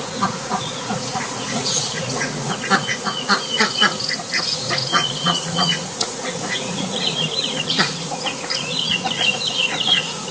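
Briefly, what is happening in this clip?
Honeybees buzzing as they fly around the entrance of a newly installed top bar hive on orientation flights, with birds calling in the background.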